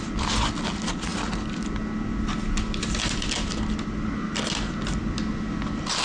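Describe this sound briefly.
Plastic film lining a bowl crinkling in scattered short crackles as fingers pick out crumbled cooked sausage, over a faint steady hum.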